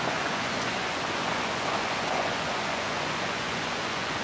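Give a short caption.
Steady, even hiss of outdoor ambience.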